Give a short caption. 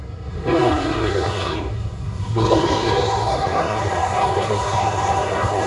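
Union Pacific freight locomotive's air horn sounding for a road crossing.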